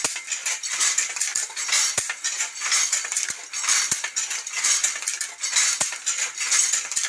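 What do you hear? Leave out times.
Handlooms at work: a dense, fast, continuous clattering and clacking of the looms' moving parts.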